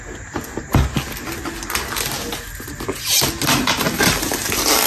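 Cardboard box and wrapping of a watercolour paint set handled during unboxing: a sharp click at the start and another about a second in, scattered small taps and scrapes, then louder rustling over the last two seconds.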